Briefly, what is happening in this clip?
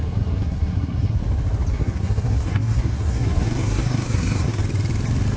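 Motorcycle engine running under way, a steady low rumble.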